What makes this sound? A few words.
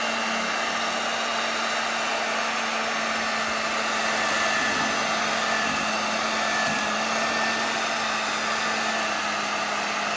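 hand mixer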